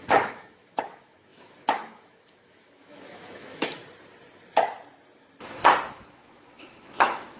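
A heavy curved cleaver chopping raw green mangoes, stone and all, on a wooden board for avakaya pickle. There are about seven hard blows at uneven intervals, each with a short ringing tail.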